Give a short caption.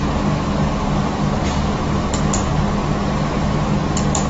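Computer mouse clicking.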